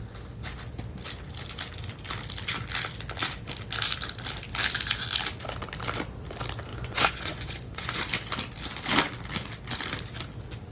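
Foil wrapper of a Topps Chrome trading-card pack crinkling and tearing as it is opened by hand, in irregular crackly bursts with a few sharper crackles.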